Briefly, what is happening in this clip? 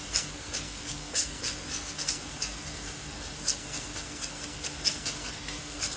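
Felt-tip marker scratching on paper in quick, repeated colouring strokes, over a faint steady hum.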